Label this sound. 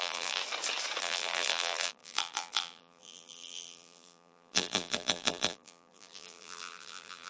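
dishes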